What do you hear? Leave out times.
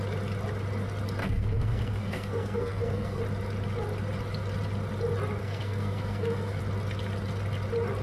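Spring rolls frying in hot oil: a steady bubbling, crackling sizzle over a low steady hum.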